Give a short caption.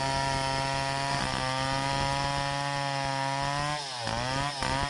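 Two-stroke chainsaw at full throttle ripping lengthwise through a log.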